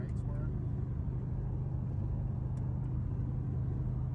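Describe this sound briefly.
Steady low drone of a 1973 pickup truck's engine and road noise, heard inside the cab while cruising at about 65 mph.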